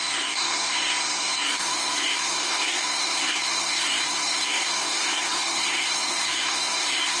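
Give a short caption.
Cordless battery-powered grease gun running continuously with its trigger held, its motor pulsing evenly with each pump stroke. It is forcing grease into a water-filled tank to build pressure for a hydrostatic test.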